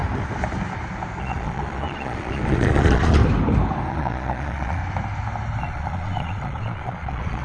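Wind buffeting the microphone in gusts, the strongest about two and a half seconds in, over a steady low rumble.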